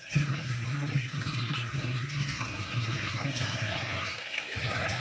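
Pot of lobia pulao (rice and beans in its cooking water) boiling hard: steady bubbling and hissing with a low rumble underneath, beginning a moment in.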